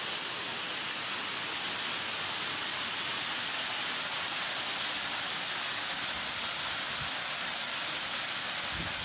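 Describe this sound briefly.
Steady rush of a creek waterfall running high with floodwater, growing steadily louder.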